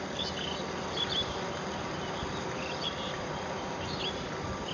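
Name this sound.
jet engine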